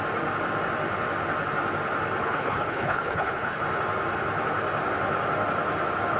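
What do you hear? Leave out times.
CNC milling machine spindle running as a drill works into an induction-hardened lathe bedway: a steady whir and hiss that holds the same level without a break.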